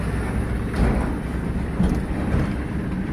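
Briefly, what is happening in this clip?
Cab interior of a goods truck driving slowly in town traffic: steady low engine and road rumble, with a few knocks and rattles from the body.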